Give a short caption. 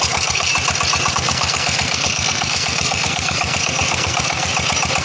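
Công nông two-wheel tractor's single-cylinder diesel engine chugging with a steady, rapid beat, working under load as it pulls a loaded cart.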